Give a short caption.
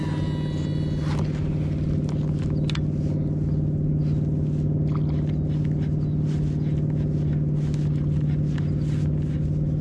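A steady low mechanical hum, like a small motor running, with scattered light clicks.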